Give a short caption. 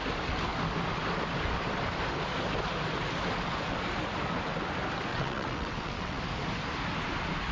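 Steady rushing of water pouring down a fiberglass waterslide, from the churning start tub along the open flume into an enclosed tube.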